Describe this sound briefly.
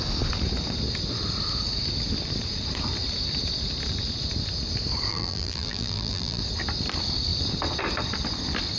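Night insects chirping in a steady, evenly pulsing high-pitched chorus.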